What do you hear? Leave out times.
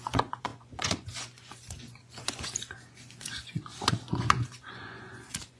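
Clear plastic card holders and sleeved trading cards clicking and rustling against each other as they are handled and sorted by hand: a scatter of light clicks and scrapes.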